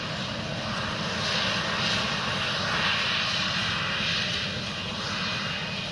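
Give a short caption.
Challenger MT775E tractor's diesel engine running steadily under load, pulling a ten-furrow Gregoire Besson plough through stubble, with a dense rushing noise over it.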